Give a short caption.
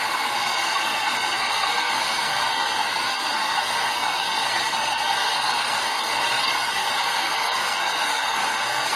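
Handheld gas torch flame giving a steady hiss while brazing a copper refrigerant line joint at an air-conditioner condenser's service valve.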